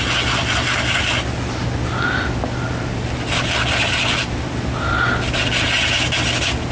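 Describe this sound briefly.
Chisel tip of a Lémouchet alcohol marker scratching faintly across coloring-book paper in four bouts of quick back-and-forth strokes as a background area is filled in.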